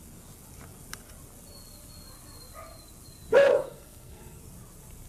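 A boxer dog barks once, a single short, loud bark about three seconds in.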